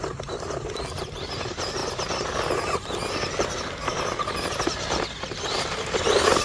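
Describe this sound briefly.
1/18-scale LaTrax Teton RC truck's electric motor and drivetrain whining as it drives over dirt, running on three wheels after losing one.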